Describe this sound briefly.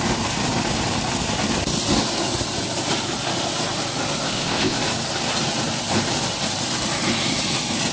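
Small engine-driven maize sheller running steadily.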